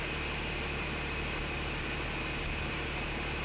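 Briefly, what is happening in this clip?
2013 Paccar PX-8 inline-six diesel engine idling steadily with a high whine over its running.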